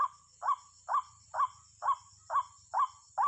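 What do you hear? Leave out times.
White-breasted waterhen call.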